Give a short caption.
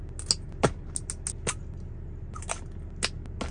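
Restocking sounds: small items, cases and bottles handled close up, with many light clicks, taps and scrapes, over a steady low hum.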